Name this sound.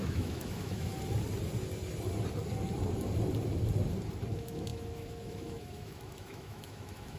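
rumble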